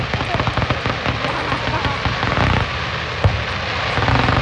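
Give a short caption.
Fireworks display.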